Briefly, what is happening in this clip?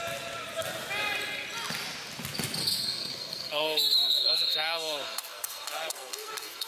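A youth basketball game in a gym: a ball bouncing on the hardwood floor, voices of players and spectators echoing in the hall, and several short high-pitched sneaker squeaks.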